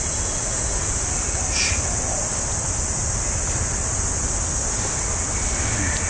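Steady, high-pitched outdoor background hiss with a low rumble under it, and one brief faint sound about two seconds in.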